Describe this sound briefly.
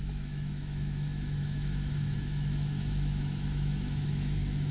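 Marine air-conditioning machinery running in a cabin's under-berth compartment: a steady, loud mechanical hum with a low droning tone and some hiss.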